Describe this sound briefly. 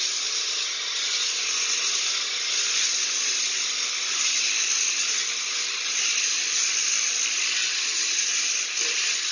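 Handheld power tool working along a wooden beam, grinding away the wood surface with a steady hiss.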